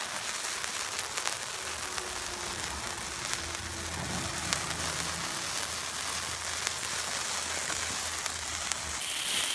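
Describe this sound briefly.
Handheld sparkler fountain firework burning: a loud, steady crackling hiss of spraying sparks that starts suddenly.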